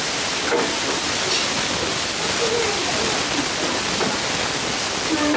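Steady hiss of room noise and camcorder recording, with faint children's voices in the background and one brief louder voice just before the end.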